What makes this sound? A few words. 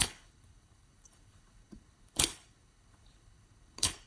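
slime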